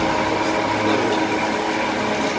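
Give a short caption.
Boat engine running with a steady hum of several fixed tones, heard from inside the hull.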